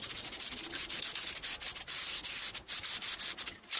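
Aerosol can of high-temperature spray paint hissing as it is sprayed onto the grill cart's metal frame, in quick uneven pulses with short breaks about two seconds in and near the end, then a louder burst.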